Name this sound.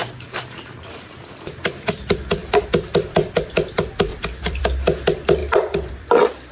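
cleaver chopping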